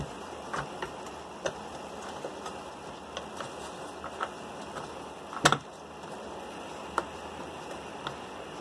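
Plastic fog-light housing being pushed into its bracket by hand: scattered light clicks and taps as the mounting clips snap on, with one louder snap a little past halfway.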